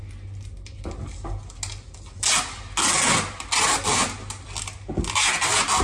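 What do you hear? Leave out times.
Goods and packaging being handled.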